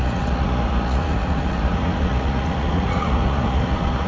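Soldering fume extractor fan running steadily: a low whir with a faint steady whine.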